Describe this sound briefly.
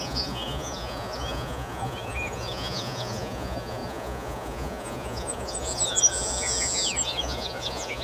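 Savannah sparrow singing.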